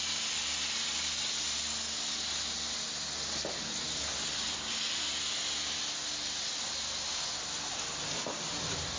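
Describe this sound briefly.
Truck-mounted carpet-cleaning extraction wand drawn across carpet, its hot-water spray and vacuum suction making a loud, steady hiss. A steady low hum runs underneath.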